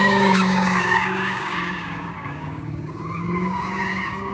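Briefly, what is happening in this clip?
A car drifting on asphalt, its engine held at steady high revs while the tyres skid.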